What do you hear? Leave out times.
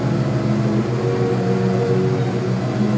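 Steady hum of running projection-booth equipment, with a few sharp clicks and knocks as 35mm film reels are handled at the rewind bench.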